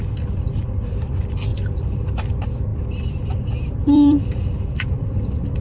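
Steady low rumble of a car interior, with faint mouth clicks of chewing and a short closed-mouth 'mm' hum about three and a half seconds in.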